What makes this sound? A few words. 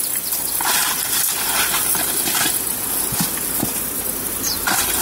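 snapping brush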